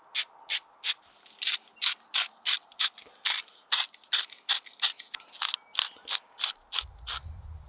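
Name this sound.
pepper mill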